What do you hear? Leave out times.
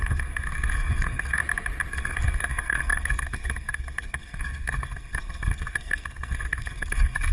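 Mountain bike descending a rocky dirt trail at speed, picked up by a helmet camera: steady wind rush on the microphone over the rumble and rattle of the tyres and bike on loose stones.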